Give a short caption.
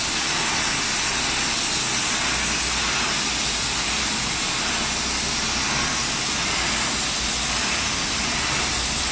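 TIG welding arc burning steadily as a weld overlay is laid with filler wire.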